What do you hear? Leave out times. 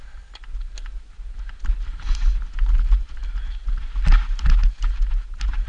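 Mountain bike rattling and knocking over a rough grassy singletrack descent, with heavy wind rumble on the camera microphone.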